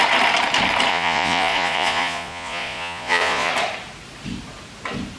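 Close-up eating and food-handling noises at a table. A run of crackling clicks lasts about two and a half seconds, then a sharper clatter comes about three seconds in, followed by a few softer knocks.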